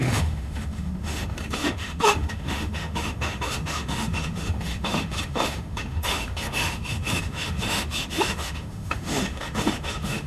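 Steel hoof rasp filing a horse's hoof, repeated scraping strokes a few a second with a brief pause about eight and a half seconds in, evening up the hoof wall during a barefoot trim.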